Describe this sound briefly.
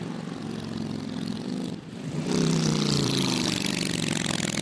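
Harley-Davidson motorcycle's V-twin engine approaching and growing louder.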